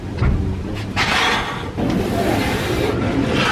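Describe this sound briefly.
A man breathing out hard during reps of lying dumbbell skull crushers.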